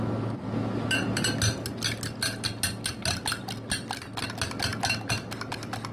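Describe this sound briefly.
Eggs being beaten in a glass bowl.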